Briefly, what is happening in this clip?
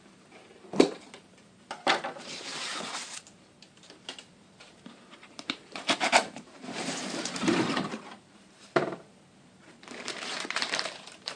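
Cardboard box being unpacked by hand.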